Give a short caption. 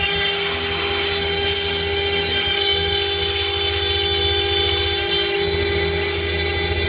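STYLECNC STM1325 CNC router spindle running at high speed, its bit cutting a slot through aluminum composite panel.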